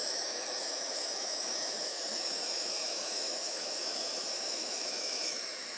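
Handheld gas torch burning with a steady hiss as its flame is played over heat-shrink tubing on a soldered wire joint to shrink it.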